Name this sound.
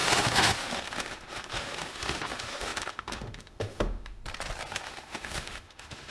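paper packaging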